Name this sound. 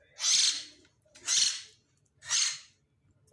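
myna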